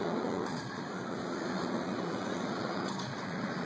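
Steady, even rushing noise of electric 1/10-scale 2WD racing buggies running on an indoor dirt track, their motors and tyres on the clay blending with the hall's background noise.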